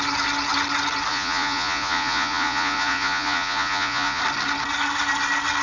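A homemade electric motor built from a dog food can, nails and a cork commutator running steadily. Its contacts make a fast scraping rattle on the spinning cork commutator, over a steady hum.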